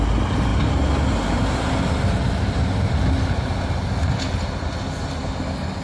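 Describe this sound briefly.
Snowplow truck on snow-chained tyres with a front plow blade driving past, its engine running steadily and growing louder as it comes close, loudest mid-way.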